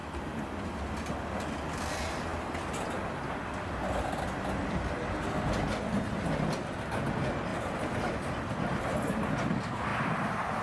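Loaded or empty steel gondola cars of a slow freight train rolling past: a steady rumble of wheels on rail with scattered sharp clicks from the wheels and couplers.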